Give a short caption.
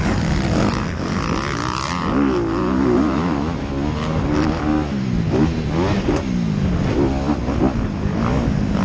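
Honda CRF250R's single-cylinder four-stroke engine racing over dirt, its pitch rising and falling again and again as the throttle opens and closes through the gears, with wind noise on the on-bike camera's microphone.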